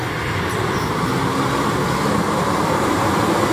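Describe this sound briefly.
Fire engine on an emergency response.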